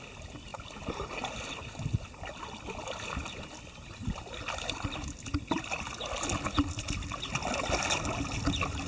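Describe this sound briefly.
Kayak paddle blades dipping and splashing in calm water, with water lapping.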